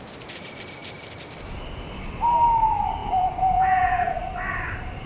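An owl hooting: one long drawn-out hoot, starting about two seconds in and falling slightly in pitch, with a wavering, quavering note over it near its end.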